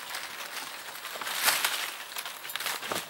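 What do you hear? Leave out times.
Sharp wooden clicks and knocks at irregular intervals as sticks are laid and fitted together into a trap frame.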